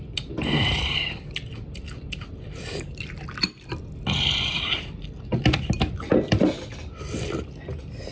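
A person chewing raw salad vegetables close to the microphone: wet mouth clicks and smacks, with several short, louder bursts of chewing noise.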